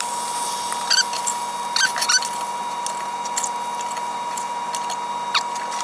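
Metal tongs clicking and squeaking in short, sharp bursts against the plate and the cast iron skillet as a steak and onions are lifted across. A faint steady high tone hums underneath.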